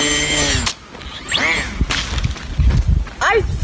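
Electric motor and propeller of a Durafly Brewster Buffalo RC plane whining at high throttle just after a hand launch: a steady high-pitched hum that cuts off abruptly about a second in. After that come quieter low rumbling and a few short rising-and-falling tones.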